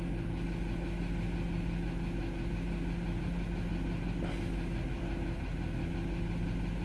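Toyota 4.7 L 2UZ-FE V8 idling steadily, running on a newly replaced cylinder-2 ignition coil after a misfire. A faint click about halfway through.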